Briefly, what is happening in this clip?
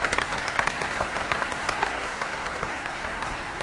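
An audience applauding.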